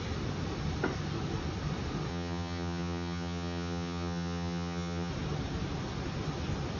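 Steady flight-deck noise of an Airbus A320 in flight on approach: an even rush of air with a low hum, and a faint tick about half a second in.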